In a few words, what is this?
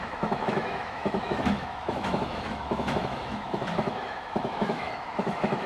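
freight train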